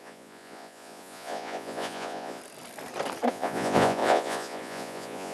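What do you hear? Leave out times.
Mountain bike riding fast down a dirt trail: the tyres crunch over dirt and rocks, and the bike rattles and knocks over the bumps.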